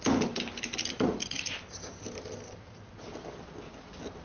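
Utility knife blade cutting excess fiberglass screen mesh along a screen frame's spline, making a quick run of sharp scratchy snicks. The cuts are loudest in the first couple of seconds, then fainter.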